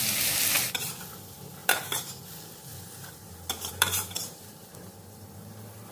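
Stir-fry sizzling in a wok for about the first second, then a few sharp metal clinks and scrapes of a spatula against the wok as the squid and vegetables are scooped out into a bowl.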